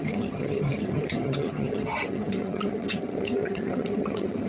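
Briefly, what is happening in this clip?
A cat licking and chewing a paste treat from a squeeze tube: faint, wet lapping and smacking, with a few louder clicks.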